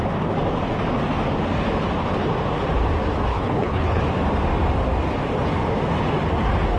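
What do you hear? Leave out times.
Big Thunder Mountain Railroad mine-train roller coaster running along its track, heard from aboard the train: a steady, loud rumble and clatter of the wheels.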